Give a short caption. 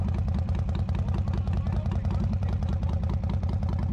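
A V-twin motorcycle engine idling steadily, its exhaust pulses even and unbroken throughout.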